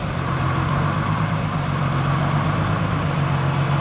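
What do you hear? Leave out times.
Fire truck engines running at a low, steady idle as the trucks roll slowly past.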